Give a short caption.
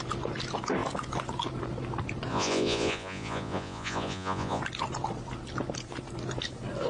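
Close-miked eating: a person biting and chewing food taken off skewers, a dense run of small wet clicks and crunches.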